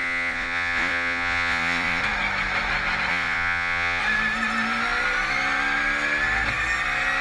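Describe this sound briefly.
Lexus Super GT500 race car's turbocharged four-cylinder engine heard from inside the cockpit.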